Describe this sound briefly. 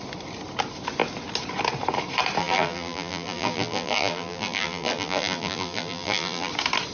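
Paper Swiss Miss hot cocoa packets crinkling and rustling as they are torn open and shaken out over mugs, in irregular small crackles and ticks.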